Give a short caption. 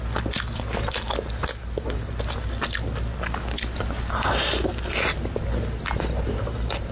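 Close-miked eating of microwave-warmed, chocolate-glazed pastries with a soft custard filling: irregular biting and chewing with many sharp mouth clicks, and a few longer, noisier bites scattered through.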